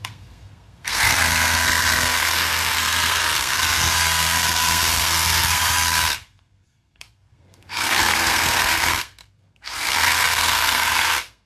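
DeWalt DCH172 20V brushless compact SDS-plus rotary hammer running free in the air on three trigger pulls: a steady run of about five seconds, then two short bursts.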